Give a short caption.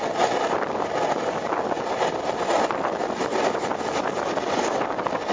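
A railway train running: a steady, noisy rush with no clear engine note.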